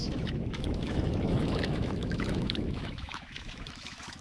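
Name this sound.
wind and water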